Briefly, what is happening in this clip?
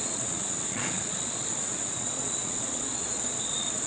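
Crickets singing: one continuous high-pitched trill.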